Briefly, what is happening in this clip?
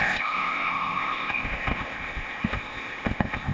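Motocross dirt bike engine heard from on board, revving up and falling back over and over as the rider accelerates, shifts and backs off around the track.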